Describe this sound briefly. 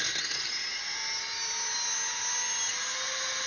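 Emax RS2205 2300kv brushless motors of a racing quad spinning with no propellers fitted, throttled from the transmitter.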